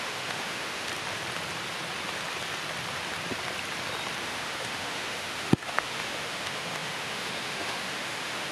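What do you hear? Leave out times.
Steady rain falling, an even hiss with no break, with a handful of sharp clicks scattered through it.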